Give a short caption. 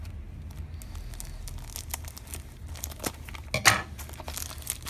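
Clear cellophane shrink wrap being picked open and peeled off a small cardboard toy box by hand: scattered crinkles and crackles that grow denser as it goes.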